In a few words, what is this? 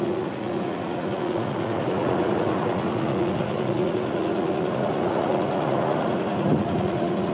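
truck engine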